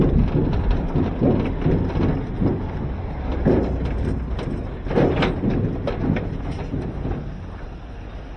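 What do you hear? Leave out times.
Knocks, clunks and scraping as a top-load washing machine is handled and moved over a metal deck and concrete.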